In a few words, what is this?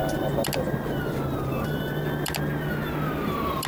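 police siren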